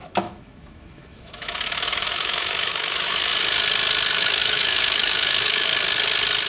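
Qiagen TissueLyser bead mill shaking two stacked sample-plate racks at high speed, a loud steady rattling buzz that starts about one and a half seconds in and winds down near the end: it is grinding harvested wheat leaf tissue for DNA extraction. A single sharp click comes under half a second in, before it starts.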